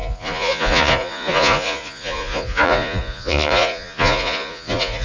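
Knocks and clanks of boots and hands on aluminium ladder rungs while climbing to a steel barn roof, an uneven knock every half second to a second, over a low rumble of handling on the microphone.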